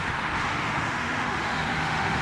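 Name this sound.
vehicle engine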